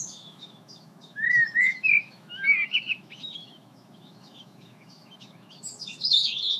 Soundscapes > Nature
An recording from RSPB Langford Lowfields. Edited using RX11.
birds, ambience, field-recording, outdoors, nature, rspb